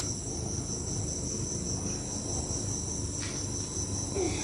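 Crickets chirring steadily and faintly in the background, with a couple of soft clicks.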